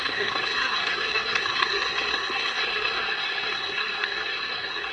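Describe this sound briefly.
Zimo sound decoder's recorded engine sound playing through the loudspeaker of a Bachmann Davenport garden-railway model locomotive, running steadily as it rolls along.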